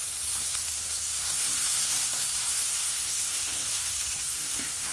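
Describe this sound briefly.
Chopped onions, ginger, garlic and green chillies sizzling steadily in oil in a pan, stirred and scraped now and then with a wooden spatula.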